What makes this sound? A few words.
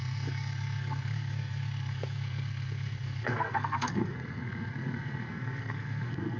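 motorcycle engine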